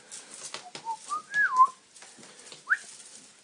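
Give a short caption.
A person whistling short, pure rising and falling notes to call a kitten.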